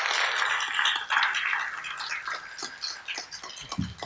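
Audience applauding: dense clapping at first, thinning to scattered claps over the last second or two.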